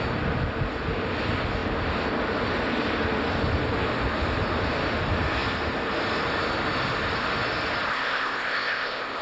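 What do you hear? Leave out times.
Boeing 747-136 with four Pratt & Whitney JT9D turbofans at taxi power, passing close by: a steady jet whine over a broad rush.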